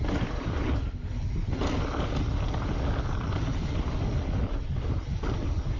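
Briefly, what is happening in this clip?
Wind buffeting the microphone of a camera on a mountain bike speeding down a dirt trail, over the rush and rattle of the bike's tyres and frame on the ground, with a few sharp clacks as it hits bumps.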